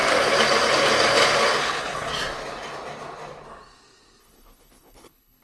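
Electric pencil sharpener grinding a pencil point, the steady motor grind fading out between about one and a half and three and a half seconds in. After that, faint pencil strokes scratch on paper.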